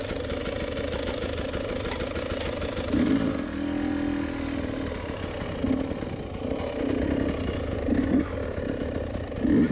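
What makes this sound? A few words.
motorcycle engine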